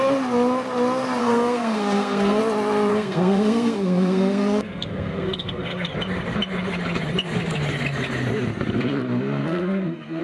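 A hatchback rally car's engine held at high revs with wheelspin, the pitch wavering up and down as it tries to drive out of the grass verge. After a sudden cut, a Škoda Fabia rally car's engine comes up the road, its note dipping and climbing again near the end as it shifts and accelerates past.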